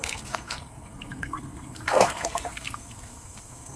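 Swimming-pool water splashing and trickling as a swimmer strokes through it, with a louder cluster of splashes about two seconds in.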